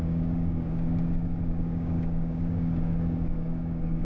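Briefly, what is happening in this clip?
John Deere 4755 tractor's diesel engine running steadily under load while pulling a five-furrow reversible plough, heard from inside the cab.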